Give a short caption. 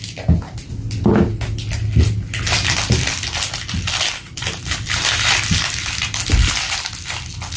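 Crinkly plastic toy packaging being crumpled and torn open by hand.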